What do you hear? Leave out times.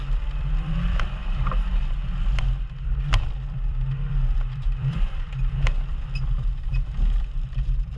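Engine of a 4x4 off-roader labouring on and off the throttle through a muddy jeep-trial course, picked up close from the bonnet. Frequent sharp knocks and clatters come from the body and suspension and from brush striking the vehicle.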